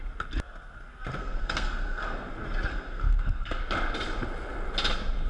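Indoor skate park sound: skateboards rolling over the floor with sharp clacks and knocks, and children's voices. Deep rumble of handling on the camera. It cuts off abruptly to silence near the end.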